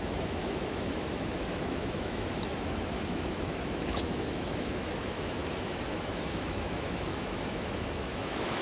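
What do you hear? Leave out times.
Shallow mountain river running fast over a stony bed.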